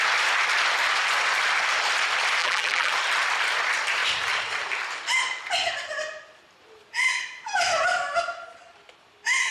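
An audience applauding for about five seconds. The applause then fades out, and a few short, high-pitched vocal sounds with falling pitch follow, each lasting well under a second.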